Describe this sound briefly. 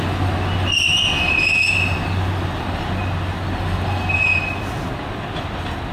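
Alishan Forest Railway narrow-gauge train passing.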